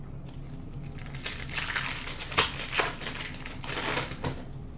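Foil wrapper of a hockey card pack crinkling and tearing as it is opened, with a couple of sharp crackles near the middle.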